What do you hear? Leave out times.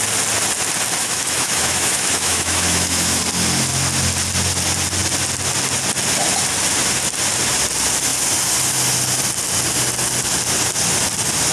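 Steady hiss of heavy rain pouring down, mixed with fried rice sizzling in a wok and a metal spatula scraping and clacking against the pan as the rice is stirred.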